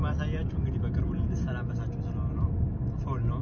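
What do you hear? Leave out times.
A car driving, heard from inside the cabin: a steady low rumble of engine and tyre road noise, with a voice over it.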